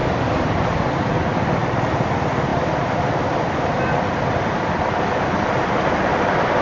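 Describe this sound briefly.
Steady outdoor noise of motor traffic.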